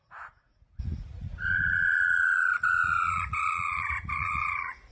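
Black-throated laughingthrush whistling four long, clear notes in a row, each falling slightly in pitch, over a low rumble.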